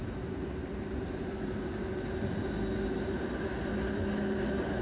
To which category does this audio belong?
Sound effects > Vehicles